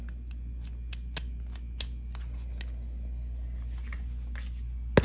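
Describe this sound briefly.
Light plastic clicks and taps as a Traxxas power switch and its plastic switch cover are handled and fitted together.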